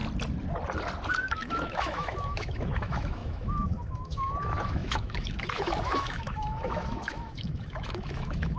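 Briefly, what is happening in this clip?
Canoe paddling: paddle strokes and water splashing and dripping off the blade, under a man whistling a slow, wavering tune in short phrases.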